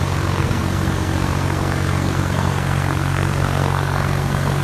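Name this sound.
engine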